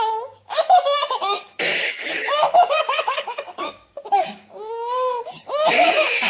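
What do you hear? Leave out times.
Baby laughing hard in several bouts of rapid, high-pitched laughs, with short breaths between them.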